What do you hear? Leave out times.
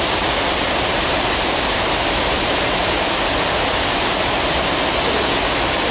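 A steady, loud rushing noise with faint voices beneath it.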